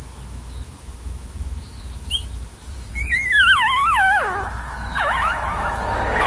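Newborn chihuahua–pomeranian mix puppy whimpering in its sleep: a wavering cry that falls in pitch about two and a half seconds in, followed by two shorter falling squeaks.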